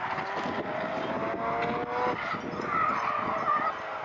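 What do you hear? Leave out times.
Cars at speed on a track course, their engines revving up through the gears: the pitch climbs, drops back at each shift and climbs again.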